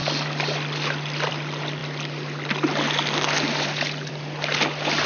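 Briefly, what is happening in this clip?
A boat's motor hums steadily under a rushing, splashing water noise, with scattered small knocks and clicks.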